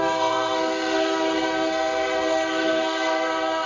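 Horn of an approaching Union Pacific diesel locomotive sounding one long, steady blast, a chord of several notes held evenly throughout.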